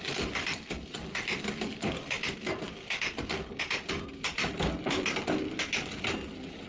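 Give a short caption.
SRAM Apex 1 eleven-speed rear derailleur and chain running over a wide-range cassette as the drivetrain is turned by hand: quick irregular runs of clicks and ticks as the chain shifts from cog to cog, shifting crisply.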